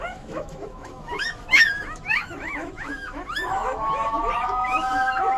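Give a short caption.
Young puppies squeaking and whimpering: many short, high-pitched, arching cries overlapping one another.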